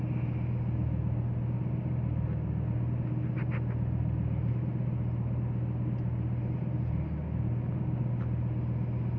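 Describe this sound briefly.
Lamborghini sports car engine idling steadily in neutral with a low, even hum, heard from inside the cabin.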